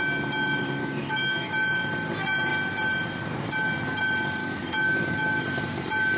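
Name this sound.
crossing bell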